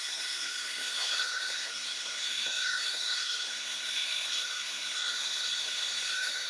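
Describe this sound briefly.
Small battery-powered RC copter in flight, its electric motors and rotors giving a steady high-pitched buzzing whine whose pitch wavers slightly with throttle.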